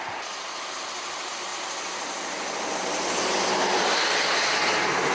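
Rushing floodwater: a steady hiss of running water that swells louder about two and a half to three and a half seconds in and holds there.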